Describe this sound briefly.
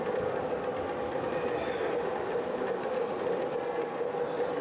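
Steady background noise with a constant hum running through it and no distinct events.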